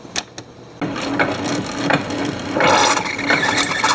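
Two clicks, then a single-serve pod brewer starts up about a second in with a steady pump hum and ticking; from about three seconds in hot water streams louder into a ceramic mug.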